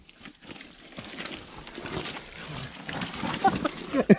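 Shoes scuffing and sliding on wet, slippery dirt and gravel as a man scrambles down a steep muddy trail, with short grunts of effort near the end.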